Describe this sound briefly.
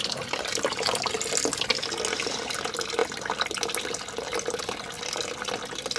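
Hot water running faintly from a water heater tank's drain valve into a partly filled plastic basin, trickling and splashing.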